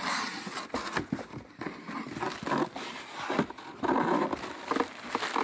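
A cardboard box and its packing being handled and pulled open by hand: irregular rustling and scraping of cardboard and packing material, with scattered knocks and clicks.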